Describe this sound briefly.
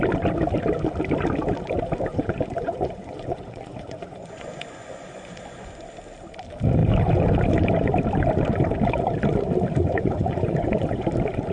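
Scuba diver breathing through a regulator underwater: a short hiss of inhalation.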